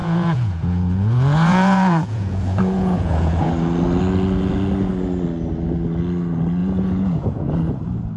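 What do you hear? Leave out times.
Can-Am Maverick X3 side-by-side's turbocharged three-cylinder engine revving up and down again and again as it slides through donuts on studded tires in packed snow.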